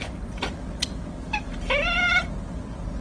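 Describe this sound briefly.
A cat meowing faintly several times.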